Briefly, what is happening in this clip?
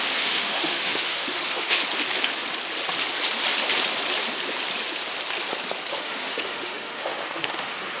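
Steady rush of lake water washing against the shore, with a few short sharp ticks over it.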